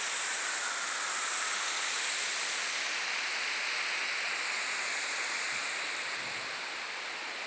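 Waterfall: river water rushing and splashing down over broad rock slabs, a steady dense rushing noise that eases slightly near the end.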